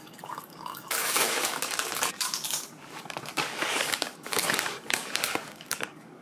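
Plastic potato-chip bag crinkling and crackling as it is handled close to the microphone. It comes in dense bursts starting about a second in and stops near the end.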